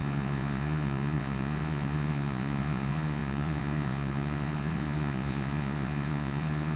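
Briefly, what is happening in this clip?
Heavy truck's diesel engine running steadily at one unchanging engine speed, a constant low drone with no revving.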